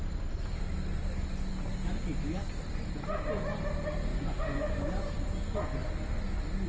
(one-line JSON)
{"title": "金龍湖, Xizhi Dist., New Taipei City - Dogs barking", "date": "2012-07-16 05:53:00", "description": "Early in the morning, At the lake, Dogs barking\nBinaural recordings, Sony PCM D50", "latitude": "25.07", "longitude": "121.63", "altitude": "21", "timezone": "Asia/Taipei"}